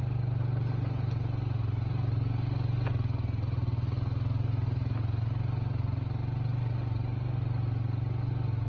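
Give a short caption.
A vehicle's engine running at a steady low drone while driving along a rough dirt trail, with road and ride noise over it.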